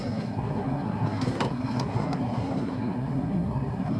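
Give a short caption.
Steady low electrical hum of running air-conditioning condensing-unit equipment.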